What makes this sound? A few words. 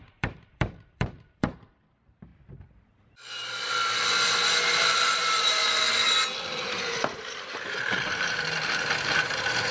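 circular saw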